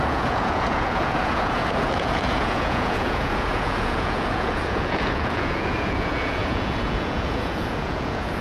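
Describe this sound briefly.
City street traffic: a steady hum of passing cars and heavier vehicles.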